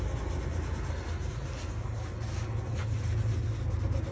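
A cloth rag rubbing over the dyed leather of a wallet to burnish it, with faint scuffing strokes, over a steady low hum.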